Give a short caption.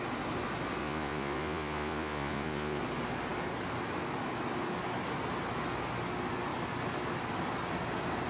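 Loram rail grinder at work, its grinding wheels cutting the top of the rails: a loud, steady grinding noise with a few steady hum tones running through it.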